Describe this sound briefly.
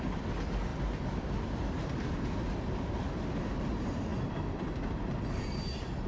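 Tank cars and covered hoppers of a freight train rolling by slowly: a steady rumble of steel wheels on rail.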